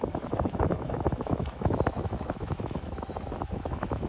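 Wind buffeting the microphone: a dense, irregular rumble with many short gusty thumps.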